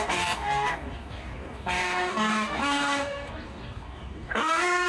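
A brass instrument playing short phrases of held, steady notes. One phrase is at the start, a few notes come around two to three seconds in, and a loud higher held note starts near the end.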